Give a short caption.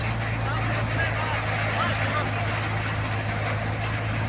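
Groundnut thresher with a conveyor feeder running steadily while threshing peanut plants, a constant low machine drone. Voices can be heard faintly behind it.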